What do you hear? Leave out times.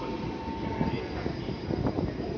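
JR Central 311 series electric train running in along the platform to stop, its wheels rumbling on the rails.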